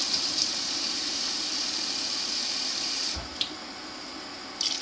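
Water running from a kitchen tap, a steady hiss that is shut off about three seconds in, followed by a few light clicks near the end.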